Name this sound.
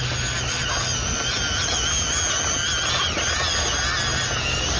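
RC car motor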